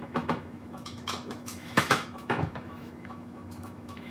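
Irregular taps, clicks and knocks of a stamping platform in use: an ink pad dabbed onto a clear stamp and the platform's hinged acrylic lid brought down onto the card. The loudest knocks come about two seconds in.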